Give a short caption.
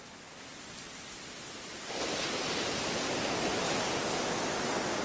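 Ocean surf breaking and washing on the beach, a steady rush with wind on the microphone.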